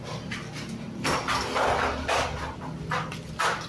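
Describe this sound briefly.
Black vinyl sticker being peeled off its paper backing sheet.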